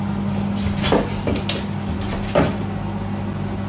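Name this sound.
hum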